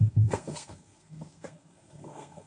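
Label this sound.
cardboard box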